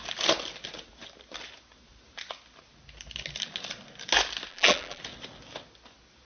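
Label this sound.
card pack wrapper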